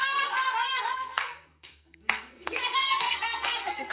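Two long excited vocal calls, whooping with no clear words, with hand clapping.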